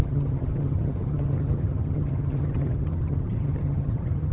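Harley-Davidson Milwaukee-Eight V-twin on a 2020 Road Glide Special running steadily under way, its exhaust note coming through 4.5-inch Magnaflow Hitman slip-on mufflers. The sound is loud and deep, holding level without clear revving.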